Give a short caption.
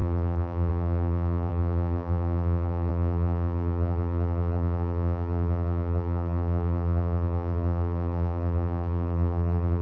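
Heavy truck cruising at steady highway speed, heard from inside the cab: a constant low diesel engine drone under an even rush of tyre and road noise.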